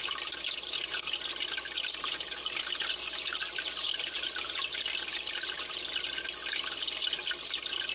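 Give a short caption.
Steady trickling and splashing of aquarium water: a constant hiss full of tiny drips and bubbles, from the tank's water circulation.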